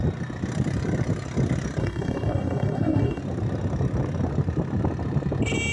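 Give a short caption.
Motorcycle engine running as it rides a rough dirt track, with frequent knocks and rattles.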